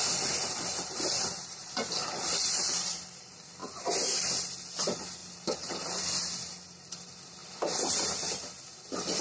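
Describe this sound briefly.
Chicken feet curry sizzling in a metal pot while a metal spatula stirs it, with repeated scrapes and knocks of the spatula against the pot over a steady hiss.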